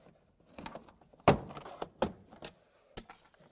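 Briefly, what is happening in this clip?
Plastic interior door panel of a Nissan Xterra being pulled off the door, its push-pin clips popping loose one at a time with about five sharp snaps between scraping and rustling of the panel.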